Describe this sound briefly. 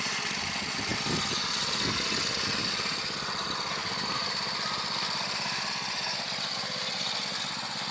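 Harbor Freight Predator 212 cc (6.5 hp) single-cylinder OHV engine running on a homemade mini chopper as it is ridden, steady throughout.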